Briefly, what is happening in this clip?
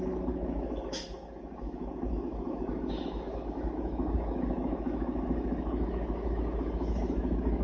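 Cabin sound of a 2001 Mercedes-Benz O530 Citaro city bus with its OM457 hLA diesel and ZF EcoMat automatic gearbox.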